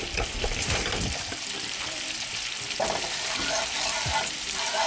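Garlic cloves sizzling in hot oil in a nonstick frying pan, with a wooden spoon stirring them and knocking and scraping against the pan. The knocks come several times in the first second or so and again about three seconds in.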